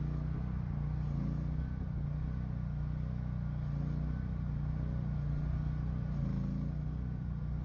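Mini excavator's Briggs & Stratton 13.5 HP single-cylinder gas engine running steadily, its note wavering slightly as the hydraulics work the boom and arm.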